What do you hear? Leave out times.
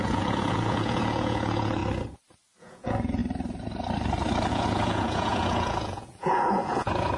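Lion growls and roars, nearly continuous, broken by several abrupt short gaps.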